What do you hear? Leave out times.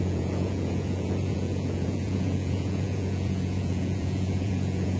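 Boat engine droning steadily at a low pitch under a rushing hiss, heard from on board a riverboat under way.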